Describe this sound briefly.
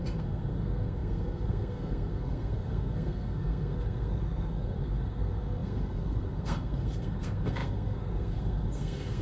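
Stadler FLIRT 3 electric multiple unit running along the line, heard from the driver's cab: a steady low rumble with scattered clicks and knocks.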